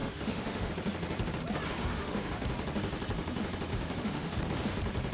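War-film battle soundtrack: loud, continuous rifle and machine-gun fire, with shots overlapping densely and no break.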